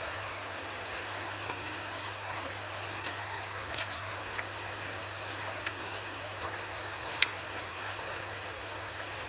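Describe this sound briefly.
Close-miked chewing of a nori-wrapped sushi roll.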